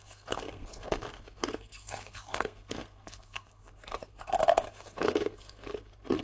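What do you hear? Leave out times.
Hard ice being bitten and chewed: a dense, irregular run of sharp cracks and crunches.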